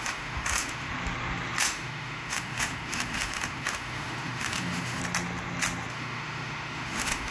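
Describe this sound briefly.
Stickerless plastic 3x3 Rubik's cube being turned fast by hand: irregular clicks and clacks as the layers turn and snap into line.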